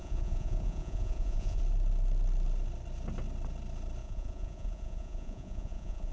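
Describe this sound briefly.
A vehicle's engine running steadily while on the move, with a held hum and a strong low rumble.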